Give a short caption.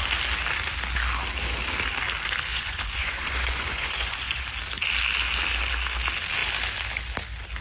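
Slime being squeezed, poked and kneaded by hand.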